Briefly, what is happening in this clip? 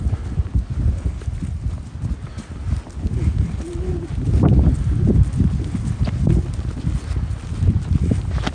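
Footsteps on dry, loose, freshly sown topsoil, an uneven run of soft low thuds with a few sharper knocks.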